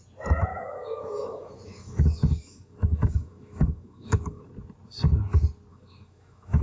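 Computer keyboard keystrokes typed in irregular little runs, each press a short deep thud with a faint click.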